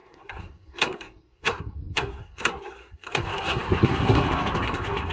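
Honda GX340 single-cylinder engine being pull-started by its recoil rope, a hard start: a few short sharp pulls, then about three and a half seconds in it sputters for about two seconds and fades without staying running.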